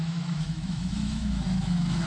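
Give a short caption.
Rally cars at full throttle on a stage, coming through one after another. Each engine's note climbs steeply and drops back at every upshift, and the sound swells as a car approaches and fades as it goes.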